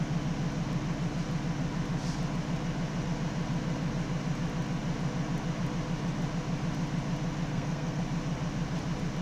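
Wind tunnel machinery running steadily: a low hum with a fast flutter in it, under an even hiss.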